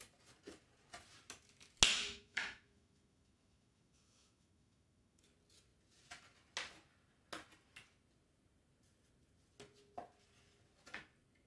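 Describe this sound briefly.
A pen scratching as it traces around a board cut-out, and the board rubbing as it is shifted on a cutting mat, heard as scattered short scrapes.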